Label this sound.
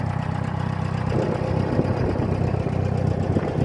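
tractor engine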